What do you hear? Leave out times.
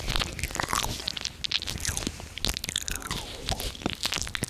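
Close-miked wet mouth sounds for ASMR 'ear eating': irregular quick clicks, smacks and sucking noises made right against a wired earbud microphone.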